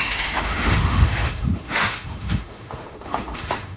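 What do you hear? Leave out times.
American Bully dogs moving about a wire kennel run.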